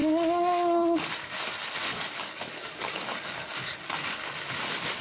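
A voice makes a drawn-out, slightly rising exclamation for about a second at the start. Then comes a steady rustling and crinkling of tissue paper being handled and pulled away.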